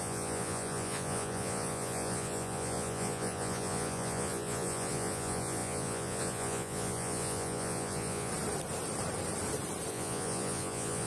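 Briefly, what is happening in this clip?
Combine harvester running steadily under load, its engine and threshing gear working as the header feeds dried crop stalks.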